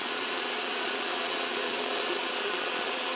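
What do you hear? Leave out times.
Large gantry machine's spindle driving a cutter across a metal plate under flowing coolant: a steady, loud machining noise with several steady tones over a hiss.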